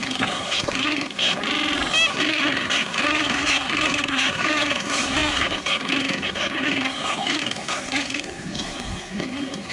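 Adélie penguin colony calling: many short, pitched calls overlap and repeat without pause.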